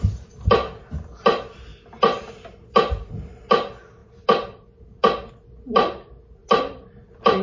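Metronome clicking steadily at 80 beats per minute, about eleven even clicks, each with a short ringing decay.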